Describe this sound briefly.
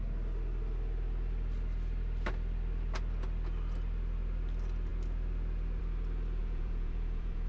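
MAN truck's diesel engine idling steadily, with a low hum throughout.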